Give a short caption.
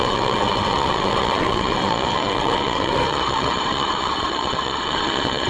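Honda VFR400's V4 engine running at steady, moderate revs while the bike rolls along, with wind and road rumble on the onboard microphone.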